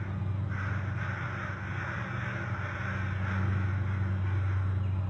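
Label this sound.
bird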